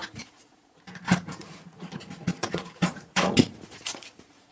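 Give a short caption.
Knocks and clatter of a steel IKEA trash can being tipped and turned on a bench, with a plastic pedal piece tapped and held against its bottom.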